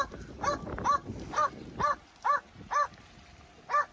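A dog barking in a regular run of short barks, about two a second, each bark rising and falling in pitch, with a brief pause near the end. It is an old, anxious dog's alarm barking at a boat passing by.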